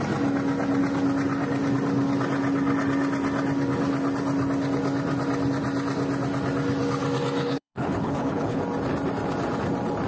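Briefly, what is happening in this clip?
Old diesel locomotive hauling a passenger express at speed, heard from an open coach door: the engine working under power, mixed with wheel-on-rail and rushing-wind noise.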